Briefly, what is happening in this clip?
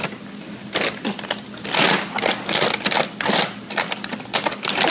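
Large plastic bag of tortilla chips crinkling in irregular bursts as a baby grabs and pats at it.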